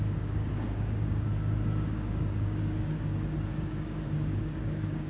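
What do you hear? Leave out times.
Diesel engine of a small crawler bulldozer running steadily, a low even drone.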